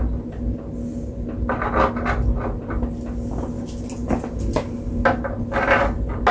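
Handling noises from assembling a wooden cot: scattered light knocks, clicks and rustles of the frame and small fittings in short clusters, over a steady low hum.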